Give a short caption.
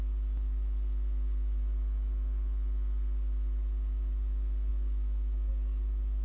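Steady low electrical hum with a few faint constant higher tones over it, unchanging throughout.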